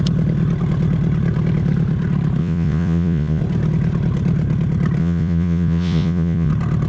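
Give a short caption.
A boat's outboard motor running steadily under way on a trolling pass.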